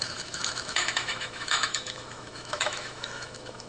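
Metal kitchen tongs clicking lightly against a stainless steel bowl of batter a few times, as a catfish fillet is handled in it.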